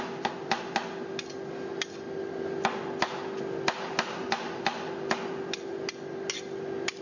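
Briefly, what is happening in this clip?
Two metal spatulas chopping apple pieces on a steel cold plate for rolled ice cream.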